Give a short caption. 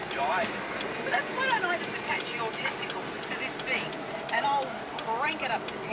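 A voice talking, plausibly from the car radio, heard inside a moving car's cabin over a low engine and road hum, with a fast, even ticking throughout.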